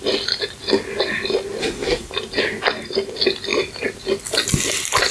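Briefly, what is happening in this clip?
Biting into and chewing the crisp fried crust of a McDonald's sweet potato and caramel pie: a continuous crackly crunching.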